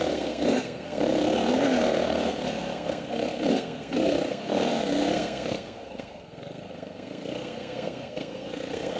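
KTM 450 XC-W's four-stroke single-cylinder engine heard on board, revving up and down with the throttle as the dirt bike rides a trail. About halfway through it eases to a quieter, lower run, then builds again near the end.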